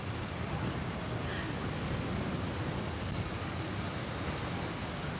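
A steady rush of wind buffeting the onboard camera's microphone as the SlingShot ride capsule swings on its bungee cords.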